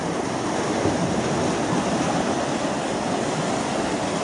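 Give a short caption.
Steady rush of the sea surf against a concrete tetrapod breakwater.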